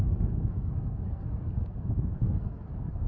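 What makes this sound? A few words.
wind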